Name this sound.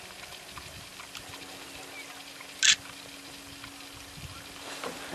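ambience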